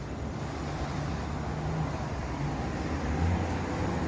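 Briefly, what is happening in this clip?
A motor vehicle passing on a nearby road.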